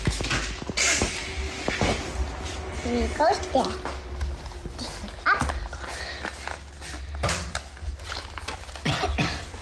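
Brief children's voice sounds mixed with small handling noises: scattered taps and rustles as paper stickers are peeled and pressed onto a cardboard disc.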